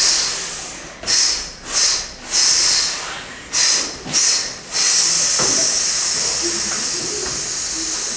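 A group of choir singers hissing together in a breathing warm-up: about eight short 'sss' exhalations in a row, then one long hiss held for about four seconds and slowly fading.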